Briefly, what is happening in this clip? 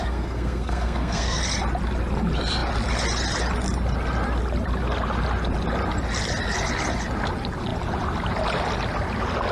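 Small waves lapping and splashing over the stones of a rocky lake shore.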